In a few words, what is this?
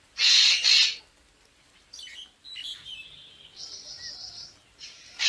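treepie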